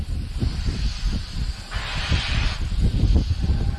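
Launch-pad audio from a fuelled Falcon 9: a low, uneven rumble throughout, with a swell of hissing gas venting from the rocket about two seconds in.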